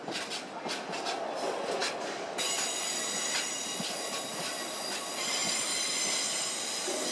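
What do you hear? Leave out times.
A freight train of bogie oil tank wagons rolling past.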